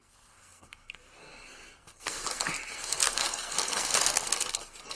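Paper fast-food bag crinkling and rustling as it is handled, starting about two seconds in and lasting about three seconds.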